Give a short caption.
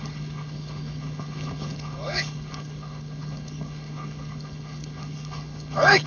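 Sled dogs whining faintly.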